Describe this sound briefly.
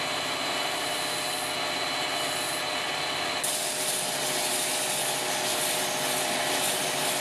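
Belt grinder sanding a wooden knife handle, a steady grinding rasp.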